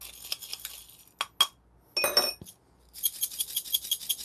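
A metal spoon clicking against a stainless steel dosing cup of coffee beans and then clinking into a small glass, followed from about three seconds in by the beans rattling fast and evenly, about five shakes a second, as the covered cup is shaken. The shaking spreads a single drop of water over the beans (the Ross droplet technique) to cut static in grinding.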